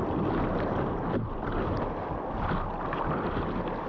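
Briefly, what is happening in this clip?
Whitewater rushing and splashing around a kayak's bow as it runs a rapid.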